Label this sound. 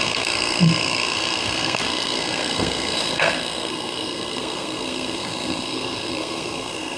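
room tone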